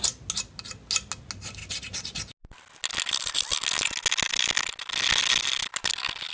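A small flat blade scraping thick paint off a coaster-brake arm in short, scratchy strokes with sharp little clicks. The paint is flaking off easily. The scraping pauses briefly about two and a half seconds in, then carries on denser.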